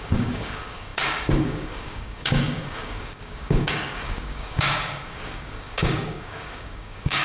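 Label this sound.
knocks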